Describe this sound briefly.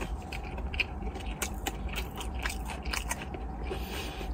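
A person biting into and chewing a large double-patty cheeseburger with onion rings in it, with crunching and many small mouth clicks throughout.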